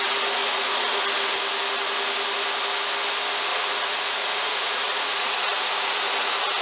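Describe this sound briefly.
DeWalt jobsite table saw running freely at full speed, a steady motor hum with the blade spinning and no cut yet under way.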